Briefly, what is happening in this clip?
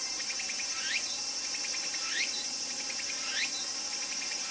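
Cicadas singing: a steady high-pitched buzz throughout.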